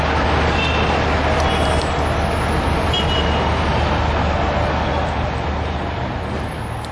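Steady low engine rumble and traffic noise from motor vehicles, fading over the last second or so.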